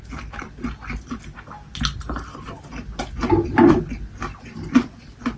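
Close-up chewing of breaded fried chicken: quick, wet mouth clicks and smacks. One louder, brief sound a little past three and a half seconds in.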